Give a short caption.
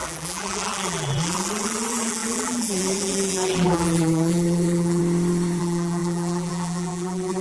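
Rally car engine on a snow stage: the revs dip and rise several times as the car comes through.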